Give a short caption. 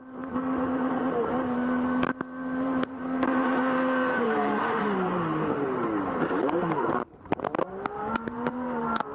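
Yamaha YXZ1000R race side-by-side's three-cylinder engine running hard at high revs, heard from inside the cockpit.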